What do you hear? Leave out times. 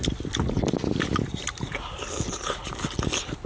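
A person eating soup and rice off a wooden spoon: chewing and slurping close up.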